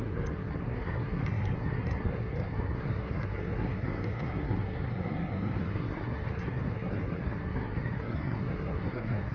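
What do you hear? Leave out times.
Steady hiss and rumble of shortwave static from a portable shortwave receiver's speaker, with a few faint clicks.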